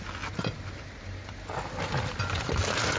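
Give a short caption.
Loose rock and earth breaking away and sliding down a cliff face: a few scattered knocks.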